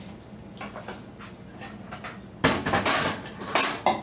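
Kitchen utensils and dishes clattering: a few light clinks, then a louder run of rattling, clanking impacts from about two and a half seconds in.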